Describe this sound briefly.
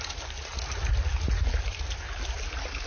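Shallow river water flowing and trickling steadily.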